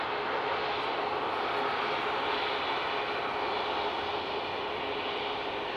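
Boeing 737 MAX 10's CFM LEAP-1B turbofan engines running at taxi power as the jet rolls slowly along the taxiway: a steady jet rush with a constant whine.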